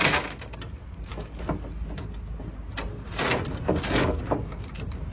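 Steel tie-down chain rattling and clinking as it is handled and wrapped around a backhoe frame, in a string of short clattering bursts after a louder rattle at the start.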